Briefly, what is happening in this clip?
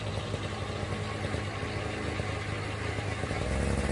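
Engine of an E-12NK single-seat ultralight aircraft running with its propeller turning.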